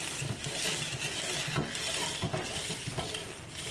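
Clear plastic Lomo developing-tank spiral being spun by hand as Super 8 film winds into its groove: a steady plastic-and-film rustle with a few light clicks.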